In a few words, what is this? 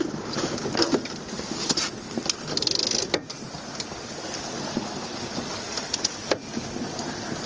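sailboat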